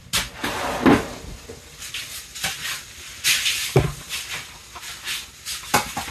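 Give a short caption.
Kitchen handling noises: light rustling with a string of knocks and clicks as things are moved and set down.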